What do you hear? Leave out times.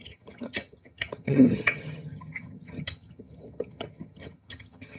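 A person chewing and biting food close to the microphone: wet mouth sounds and many irregular clicks.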